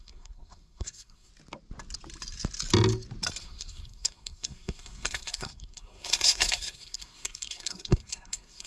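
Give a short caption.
Water splashing and sharp metal clicks and rattles as a northern pike is grabbed at the boat's side with a metal fish lip-grip and lifted.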